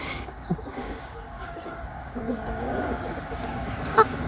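Chickens clucking softly, with a single sharp click about four seconds in.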